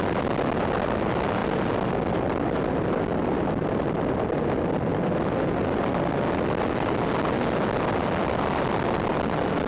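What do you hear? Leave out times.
Heavy wind rushing over a handlebar-mounted camera's microphone on a moving Suzuki GSX 750 F Katana. Beneath it, the bike's inline-four engine note is faintly heard, its pitch drifting slowly up and down with the throttle.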